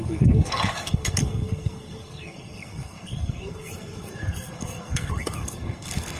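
Small bird chirps outdoors, with light handling noises from the cookware: a few sharp clicks and brief rustles as the bowl and pot lid are moved.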